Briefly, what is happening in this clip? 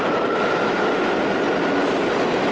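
New York City subway train moving along the platform: a loud steady running noise of the cars with a faint whine rising slowly in pitch.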